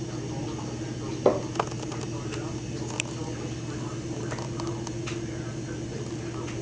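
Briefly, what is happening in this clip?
A small cat toy ball being batted by a kitten across a tile floor: a few scattered light clicks and taps over a steady low hum.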